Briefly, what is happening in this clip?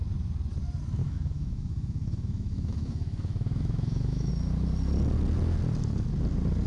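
Motorcycle engine running under way, heard from the rider's seat together with rushing road and wind noise.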